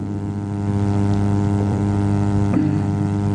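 A loud, steady electrical hum with a stack of evenly spaced overtones, unchanging in pitch.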